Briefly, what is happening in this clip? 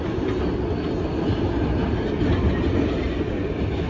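Inside a Bombardier R142 subway car running through the tunnel: the steady running noise of wheels on the rails and the car under way, growing a little louder as the run goes on.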